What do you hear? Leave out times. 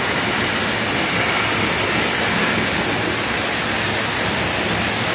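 Tamanawas Falls pouring down in a steady, unbroken rush of falling water, heard up close from the rock alcove behind the falling curtain.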